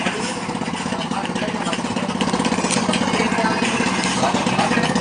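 A motor running with a steady, fast-fluttering hum that gets a little louder about halfway through, with a few light clicks.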